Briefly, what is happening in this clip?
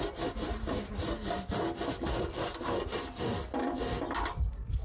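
A scouring pad scrubbed hard across a round metal tray with a raised, dimpled surface, in quick back-and-forth strokes.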